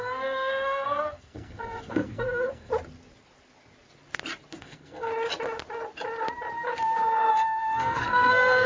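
A hen settled in a straw nest box, calling. First comes a long rising call, then a few short clucks. After a brief quiet spell about three and a half seconds in, drawn-out calls build into a long, held call near the end.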